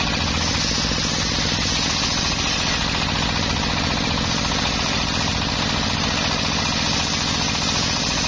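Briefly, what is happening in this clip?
Engine-driven circular sawmill blade ripping a teak log, a loud steady whine and rasp of the saw in the wood over the drone of its power unit, with no pauses.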